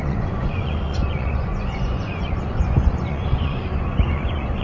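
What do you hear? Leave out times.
Birds chirping and calling.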